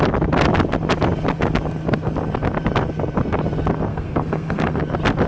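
Heavy wind buffeting the microphone during a snowmobile ride, over the steady drone of the snowmobile's engine.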